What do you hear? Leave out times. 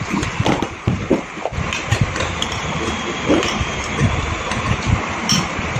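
Eating at a table: spoons and forks clinking on china plates and bowls in short sharp taps, with chewing and lip-smacking, over a steady background hiss.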